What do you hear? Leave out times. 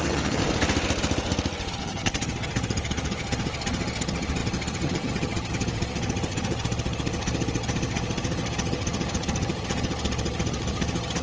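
Motec riding lawn tractor's petrol engine running steadily.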